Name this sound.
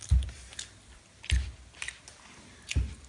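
chewing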